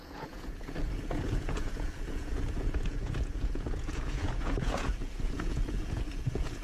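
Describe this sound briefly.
Enduro motorcycle engine running over a rough dirt track, with many knocks and rattles.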